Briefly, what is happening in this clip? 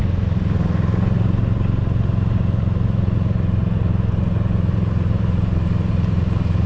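Snowmobile engine running steadily as the sled rides along the trail.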